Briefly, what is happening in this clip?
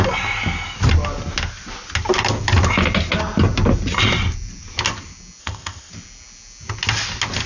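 Irregular metallic knocks, clunks and thuds from tools and a clutch pedal assembly being handled and worked into place under a pickup's dashboard.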